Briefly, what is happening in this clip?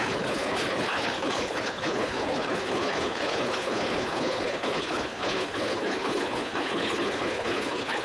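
Canadian Pacific diesel locomotives running light across a steel overpass bridge, engines running and wheels clacking over the rails. They grow louder as they come onto the bridge and ease off as they move away.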